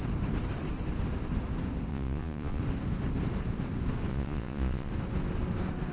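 Motorcycle engines running amid wind noise on the microphone: a steady low rumble, with a faint steady engine drone coming up out of it near the end.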